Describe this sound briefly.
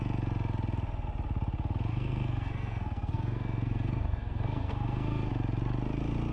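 TVS Apache RTR 200 4V's single-cylinder engine running steadily as the motorcycle is ridden off-road.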